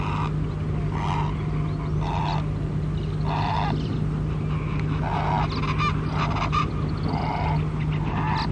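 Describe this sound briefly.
Steady low drone, like a running engine.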